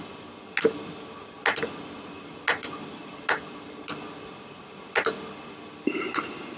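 Computer mouse button clicking, about once a second and sometimes in quick pairs, as anchor points are placed one by one with a pen tool to trace an outline.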